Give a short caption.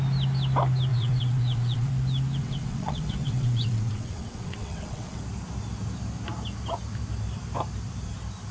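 Days-old baby chicks peeping in quick, high, thin cheeps, with occasional short low clucks from grown hens.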